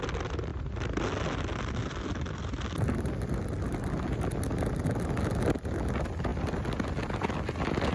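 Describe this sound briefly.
Wind buffeting a phone's microphone while riding a motorbike at highway speed, a steady loud rush that covers the road and engine noise.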